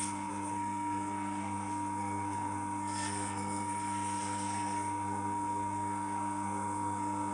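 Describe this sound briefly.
Electric potter's wheel spinning with a steady motor whine.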